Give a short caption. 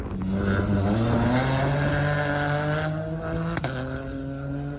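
Sprint car engine accelerating hard along the course.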